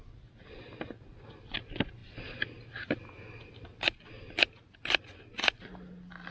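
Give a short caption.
Kitchen knife slicing through a raw onion onto a plastic chopping board: a string of crisp, uneven cuts and taps.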